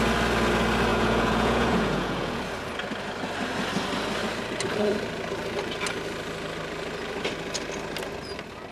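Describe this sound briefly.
Kubota tractor's diesel engine running.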